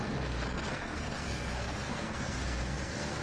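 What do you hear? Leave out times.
Ski-Doo snowmobile engine running steadily as it travels over snow, mixed with wind rushing over the microphone.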